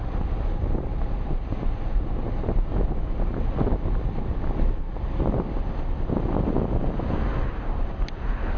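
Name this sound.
wind noise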